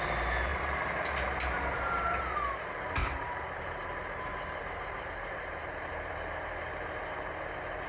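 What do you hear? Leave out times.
Class 158 diesel multiple units idling while the coupled pair is divided.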